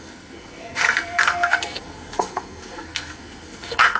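Hard plastic clicking and rattling as inkjet printer cartridges and their small plastic clips are handled: a cluster of rattles about a second in, a few single clicks, and a sharper, louder click near the end.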